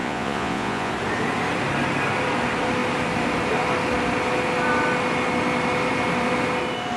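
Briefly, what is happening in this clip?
Aerial ladder truck's engine and hydraulics running while the platform is worked.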